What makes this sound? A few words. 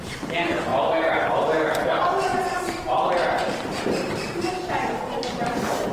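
horse hooves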